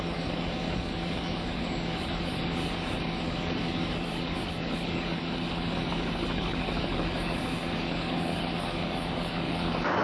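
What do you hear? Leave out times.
A steady engine drone with a low hum.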